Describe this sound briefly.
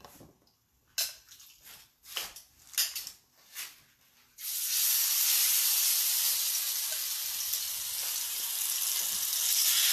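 Seasoned chicken thighs sizzling in hot oil in a stainless steel skillet, being seared to a golden colour. A few light clicks and knocks come first.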